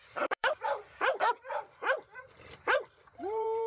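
A large blue bulldog barking in a rapid string of short barks, about three a second, ending in one long, held, high-pitched cry near the end.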